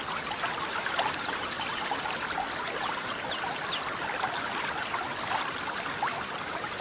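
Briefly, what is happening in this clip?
A stream running steadily, heard quietly, with bird calls over it: a rapid high trill that comes back several times and faint short chirps.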